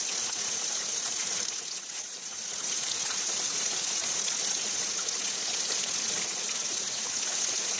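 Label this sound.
rain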